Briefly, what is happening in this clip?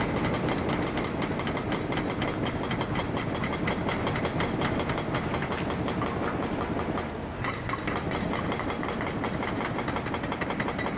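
Heavy diesel machinery running steadily nearby, with a fast, even clatter.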